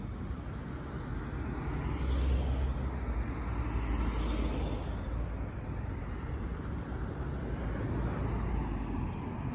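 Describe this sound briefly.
Road traffic: cars and a light truck passing close by one after another, engine and tyre noise swelling as each goes past.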